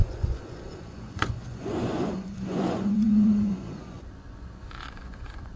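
Small electric motor of a HVAC blend door actuator running for about two seconds as a low steady whine that steps up slightly in pitch and then stops. A sharp click comes shortly before it, and a soft thump near the start.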